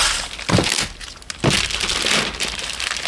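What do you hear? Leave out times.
Plastic and foam packaging wrap crinkling and rustling as a solar panel is pulled out of its cardboard box.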